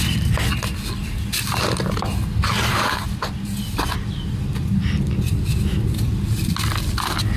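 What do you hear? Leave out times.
Dry red dirt blocks being crumbled by hand: scattered crunches and crackles.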